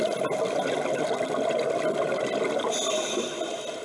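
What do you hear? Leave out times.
Muffled underwater water noise picked up by a camera on a scuba dive.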